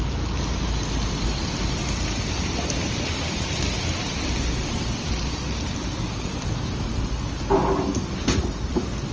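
Steady, quiet hiss of food sizzling on a flat-top griddle as an egg and shrimp fry in fat. A short soft knock comes about seven and a half seconds in, followed by a few light clicks near the end.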